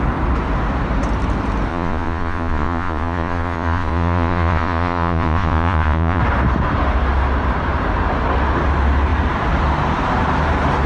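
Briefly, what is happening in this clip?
Steady outdoor urban background noise.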